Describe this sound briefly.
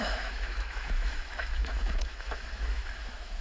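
Seawater splashing and sloshing around a GoPro camera in its waterproof housing as a longboard moves through whitewater. It is muffled for the first moment while the camera is underwater. A constant low rumble runs under irregular sharp splashes.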